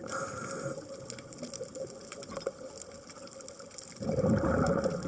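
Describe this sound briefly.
Scuba diver breathing through a regulator underwater.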